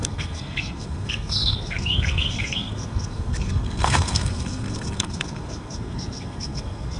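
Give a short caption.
Birds calling: runs of short, high chirps.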